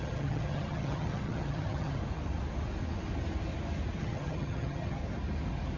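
Steady rolling noise of a freight train of gravel hopper cars passing, mixed with a tractor-trailer driving by close at hand.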